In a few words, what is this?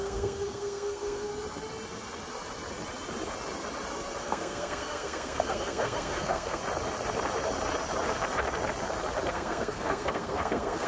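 electric motorbike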